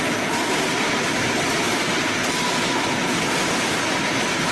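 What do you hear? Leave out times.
Apple-juice processing machinery running: a continuous, even machine noise with a faint steady whine, unchanged in loudness throughout.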